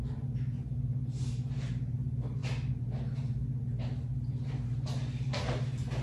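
Someone chewing crunchy tortilla chips, a crisp crunch about every half second, over a steady low hum.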